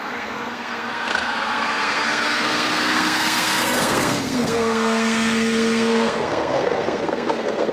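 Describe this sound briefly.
Audi Sport Quattro S1 E2 rally car's engine at full throttle, rising in pitch through each gear and dropping back at each of many quick upshifts. A thin high whine runs above the engine note.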